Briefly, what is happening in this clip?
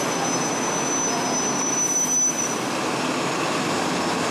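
Hong Kong double-decker tram on its street track with traffic around it: a steady rushing noise of running and street sound.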